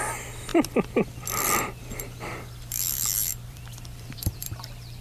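Small spinning reel being cranked in short spurts as a bluegill is reeled in, with a quick cluster of short, sharp squeaks about half a second in.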